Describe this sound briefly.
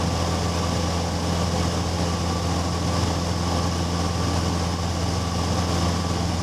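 Cessna 150's Continental O-200 four-cylinder engine and propeller running with a steady drone, holding the same pitch and level throughout.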